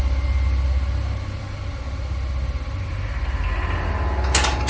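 A steady low rumble with faint steady tones above it, and two or three sharp clicks near the end.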